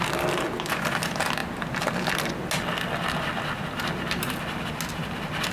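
Soft crackling and scattered small clicks as green cloud slime is handled in a plastic tub and rainbow sprinkles are shaken onto it from a little plastic bottle. One sharp click stands out nearly two and a half seconds in.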